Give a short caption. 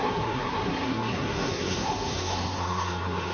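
Electric commuter trains running past on curved track: a continuous deep rumble of wheels on rails.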